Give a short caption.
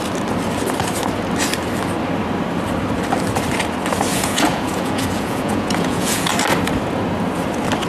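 Printed card and folded paper leaflet handled and leafed through by hand: about a dozen irregular sharp paper snaps and taps over a steady hiss.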